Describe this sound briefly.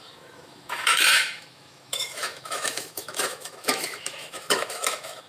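Steel spoon scraping and clinking against a stainless-steel plate as pieces of set Mysore pak are pried loose.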